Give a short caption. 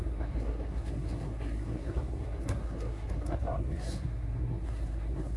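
Interior of an InterCity 125 (HST) passenger coach as the train moves off from a station and gathers speed: a steady low rumble with a constant hum underneath.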